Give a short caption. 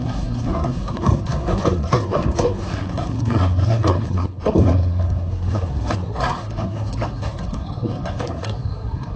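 Sheet-metal top cover of a microwave being worked loose by hand: a run of irregular clicks, knocks and light metallic rattles and scrapes over a steady low hum.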